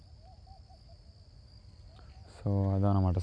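Steady high-pitched insect drone over a quiet field, with a faint wavering call about half a second in; a man's voice cuts in about two and a half seconds in.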